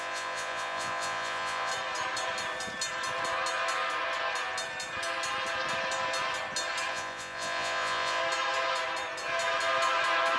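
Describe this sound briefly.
Diesel freight locomotive's air horn sounding long blasts as it approaches a level crossing, growing louder as the train draws nearer.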